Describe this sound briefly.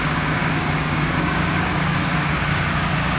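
John Deere tractor's engine running steadily under load as it pulls a tined cultivator through the soil: a constant drone with a faint thin whine above it.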